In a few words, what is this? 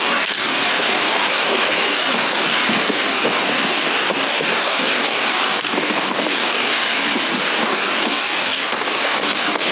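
rushing noise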